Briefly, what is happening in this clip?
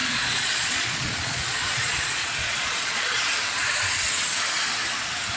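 Steady hiss of rain and of car tyres on a wet road, with an uneven low traffic rumble underneath.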